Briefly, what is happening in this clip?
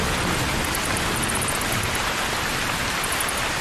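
Steady rain falling, with thunder rumbling low several times.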